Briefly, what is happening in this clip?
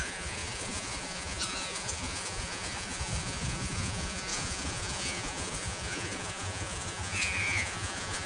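Gulls calling over open lake water.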